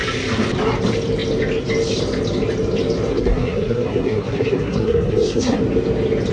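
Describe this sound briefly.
Commercial gas wok burner running at full flame, a steady rushing noise with a low hum.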